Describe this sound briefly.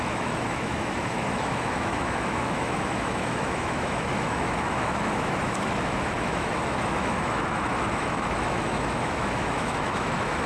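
Airbus A380's four turbofan engines heard from the ground as the airliner flies overhead: a steady jet roar that swells and eases slowly.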